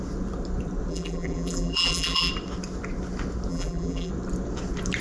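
A metal spoon clinks against a ceramic soup bowl in a quick cluster about two seconds in, then faint chewing of a mouthful of soup, over a low steady room hum.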